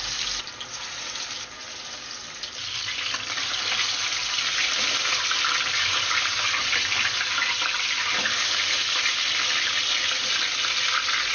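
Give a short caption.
Katla fish steaks frying in hot oil in a kadai.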